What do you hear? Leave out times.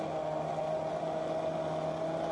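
Abuler 800W immersion hand blender running steadily, its motor humming at an even pitch while the stainless-steel blade shaft blends a liquid in its beaker.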